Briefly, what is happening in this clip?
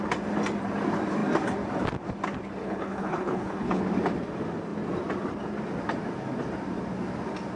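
PCC streetcar running along jointed track.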